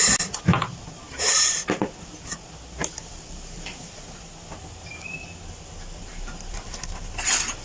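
Plastic blender jug and bowl being handled: a few light knocks and short clatters in the first three seconds and another shortly before the end, with the thin batter poured almost silently in between.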